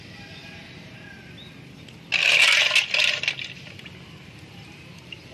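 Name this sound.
fork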